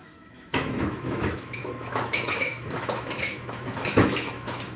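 Refrigerator door ice dispenser running: ice cubes clatter down the chute into a container over a steady low motor hum, starting suddenly about a second in.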